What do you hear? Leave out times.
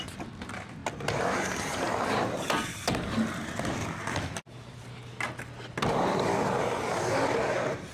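Skateboard wheels rolling on ramps.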